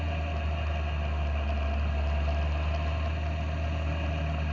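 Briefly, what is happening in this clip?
Motorcycle engine running under way.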